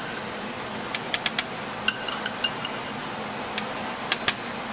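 A metal spoon and fava beans tapping and clicking on a stainless steel sheet pan: about a dozen light, irregular clicks with a faint metallic ring, over a steady background hiss.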